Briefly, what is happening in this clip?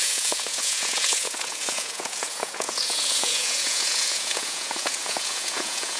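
Thick steak sizzling on a ribbed Tent-Mark Designs cast-iron grill plate.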